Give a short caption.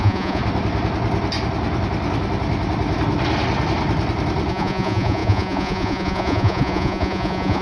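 Concrete mixer-with-lift machine's engine running steadily at constant speed.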